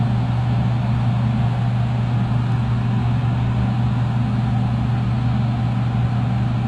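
A steady low machine-like hum with an even background hiss, unchanging throughout.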